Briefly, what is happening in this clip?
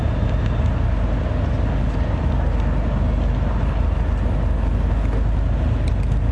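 Steady low rumble of a river cruise ship's diesel engine, with a couple of faint clicks.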